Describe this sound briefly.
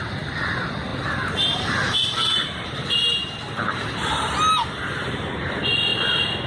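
Knobbed domestic geese honking: many short, loud calls, some with a bending pitch, repeated throughout.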